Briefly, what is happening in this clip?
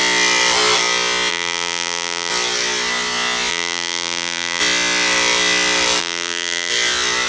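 Corded electric dog grooming clipper running with a steady hum as it shaves a dog's coat.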